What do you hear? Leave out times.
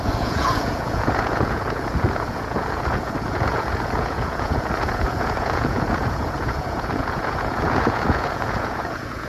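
Wind buffeting the microphone of a moving motorcycle, a steady rushing noise mixed with the bike's engine and road noise.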